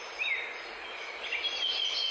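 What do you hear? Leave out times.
Songbirds chirping and singing.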